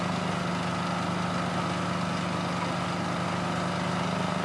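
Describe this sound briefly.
Small stationary engine running steadily at an even speed, driving a coconut-frond shredder that spins empty with nothing being fed.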